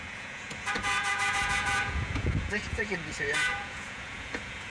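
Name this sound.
car horn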